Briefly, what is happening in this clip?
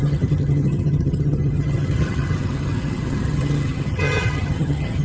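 Busy street traffic.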